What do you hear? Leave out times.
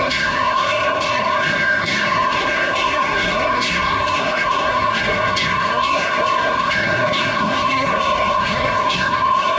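A steady drone of several held, whistle-like tones over a hiss, unchanging in level, with faint scattered clicks.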